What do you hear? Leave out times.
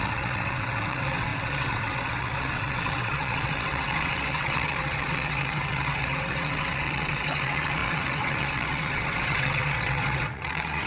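Antique farm tractor engine running steadily under full load as it drags a weight-transfer pulling sled.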